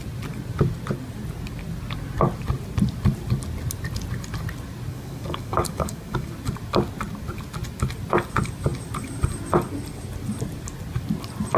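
Knife tip stabbing through raw chicken pieces into a wooden cutting board: irregular sharp taps, about one every second or so, with fainter ones between.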